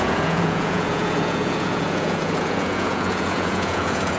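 Kubota DC70 rice combine harvester running steadily at work: a loud, even drone of engine and threshing machinery with a steady low hum.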